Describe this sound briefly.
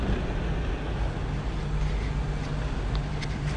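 Steady engine and road rumble heard from inside the cabin of a moving car.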